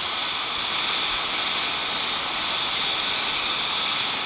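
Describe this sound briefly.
Airbus Helicopters EC135 P2 air-ambulance helicopter running on the ground after landing, its twin turboshaft engines and main rotor still turning. A steady turbine whine over the rush of the rotor.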